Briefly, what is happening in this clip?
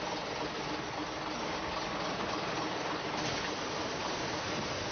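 Red double-decker bus driving, its engine and road noise a dense, steady rumble and hiss.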